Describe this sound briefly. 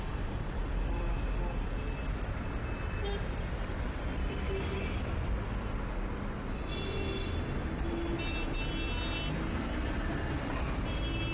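Dense city traffic heard from a taxi window: a steady rumble of engines.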